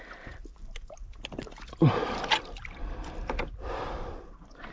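Water splashing and dripping as a large fish is hauled out of the water by a lip-grip beside a paddleboard and lifted onto the board, with a short grunt about two seconds in.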